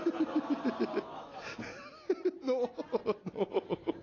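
Laughter in quick rhythmic bursts, once at the start and again from about two seconds in, after a roast joke.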